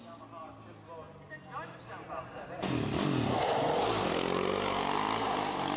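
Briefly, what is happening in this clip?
Sports quad bike engine running at high, steady revs.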